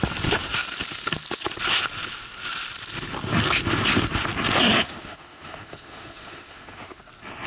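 Skis turning through deep powder snow, with snow spray hitting the helmet camera in crackling, crunching noise and knocks. It drops to a quieter hiss about five seconds in.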